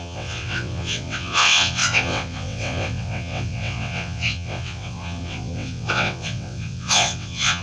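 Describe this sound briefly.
Crisp papad (fried lentil wafer) being bitten and chewed.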